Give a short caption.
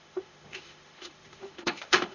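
Sheet-metal Eaton outdoor electrical box being handled, its hinged cover unlatched and swung open: a few light clicks.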